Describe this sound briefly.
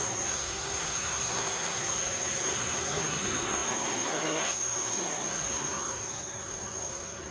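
Align T-REX 500 EP electric RC helicopter flying 3D manoeuvres: its rotor and electric motor run with a steady high whine, while the rotor tone rises and falls in pitch as it swoops and turns.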